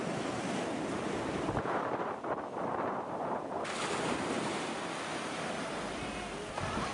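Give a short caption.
Small sea waves breaking and washing onto a sandy beach and against a harbour slipway, with wind rumbling on the microphone. The surf sound shifts abruptly a few times.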